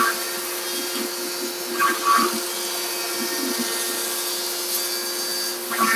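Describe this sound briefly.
A Stinger I CNC router's spindle motor and dust-collection vacuum running steadily while a 3/8-inch bit cuts circular passes in plastic.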